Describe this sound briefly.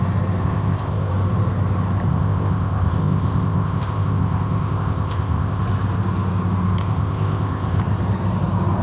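Automatic tunnel car wash machinery running: a steady low hum from the wash motors under the hiss of water spray, with cloth brushes and curtain strips working over a car and a few sharp clicks.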